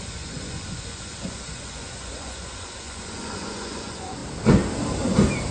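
GWR 4575-class 'Small Prairie' 2-6-2T steam tank locomotive approaching slowly with a steady hiss of steam. Two loud thumps come about four and a half and five seconds in.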